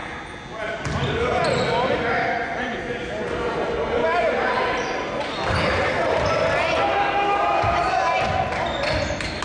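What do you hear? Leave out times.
A basketball being dribbled on a hardwood gym floor, with sneakers squeaking and indistinct shouts and chatter from players and spectators, all echoing in a large gymnasium.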